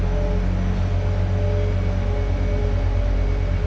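Ice resurfacer running as it drives past close by on the rink, a steady loud rumble with a pulsing low beat.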